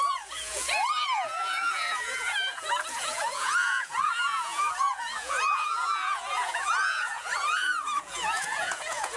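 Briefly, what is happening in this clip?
Buckets of ice water splashing onto a group of people, who shriek and yell in high, sliding voices as the cold water hits them.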